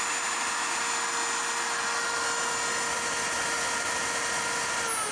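Craftsman router, mounted under a router table, running at full speed with a steady whine and rush of air. Near the end it is switched off and its whine falls in pitch as it spins down.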